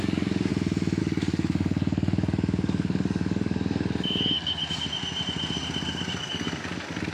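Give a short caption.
Road traffic passing close by.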